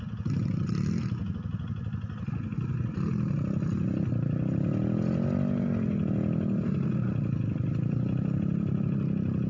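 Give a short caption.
Dirt bike engine running steadily, its pitch rising and falling a few times as the throttle is blipped.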